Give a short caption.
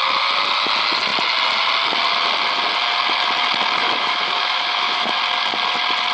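Whine of a radio-controlled car's electric motor and gears, heard from a camera mounted on the car (a modified Tamiya M-05 chassis), over a steady hiss of the small tyres on asphalt.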